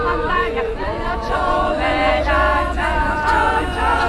Occupy Brussels, Boulevard Baudouin, Bella Ciao
City of Brussels, Belgium, October 2011